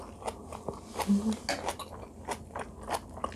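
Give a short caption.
A person chewing braised kimchi and rice close to the microphone: a steady run of small wet crunches and mouth clicks.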